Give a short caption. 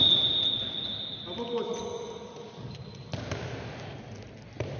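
A handball bouncing and striking the floor of a large, echoing sports hall, amid players' voices.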